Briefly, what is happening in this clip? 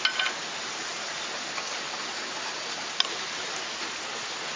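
Sliced onions and shallots sizzling steadily in oil in an aluminium kadai, with a few light taps of a wooden spatula against the pan as they are stirred.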